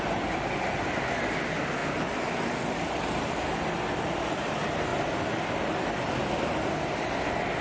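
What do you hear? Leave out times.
Several go-kart engines running together around an indoor track in a large hall. It is a continuous, steady drone whose pitch swells and fades as karts pass and accelerate.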